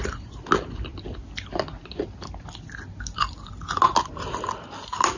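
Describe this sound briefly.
Close-miked chewing of hard baked clay, with sharp crunches and crackles.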